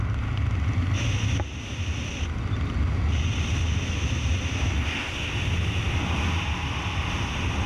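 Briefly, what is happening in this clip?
Wind rushing over a helmet camera's microphone during a parachute canopy descent. It is a steady low rumble with a hiss above it, swelling and easing in gusts.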